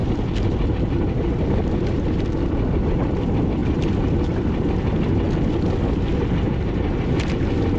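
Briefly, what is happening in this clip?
A small fishing boat under way at sea: a steady low rumble of the boat's engine and heavy wind buffeting the microphone, with brief louder gusts now and then.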